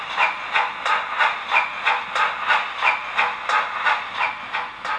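Steam-locomotive chuffs from the sound decoder's small speaker in an OO gauge GWR 14xx auto tank model as it runs, an even beat of about three chuffs a second, thin and without bass.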